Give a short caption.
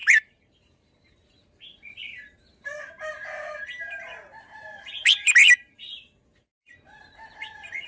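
Caged red-whiskered bulbul singing.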